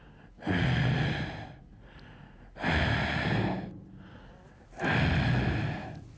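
Loud, heavy breathing of an unseen stalking creature: three long breaths about two seconds apart, with quieter breaths between them.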